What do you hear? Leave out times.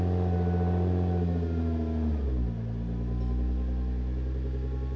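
Nissan GT-R's twin-turbo V6 being started: a brief crank.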